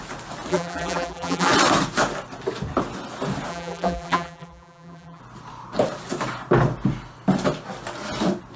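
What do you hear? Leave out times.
Cardboard box being torn open and unpacked by hand: tearing and rustling cardboard in a few loud bursts.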